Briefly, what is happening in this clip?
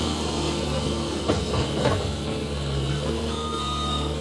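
Cat 289D compact track loader's diesel engine running under load, with its backup alarm beeping in several spells as it reverses. A few sharp knocks and clanks from the machine working the logs come through now and then.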